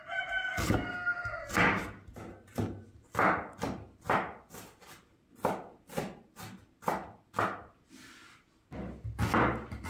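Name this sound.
chopping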